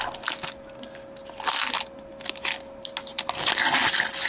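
Foil trading-card pack wrapper crinkling and tearing as hands pull it open: scattered crinkles, a short louder burst near two seconds in, and a longer stretch of crinkling near the end.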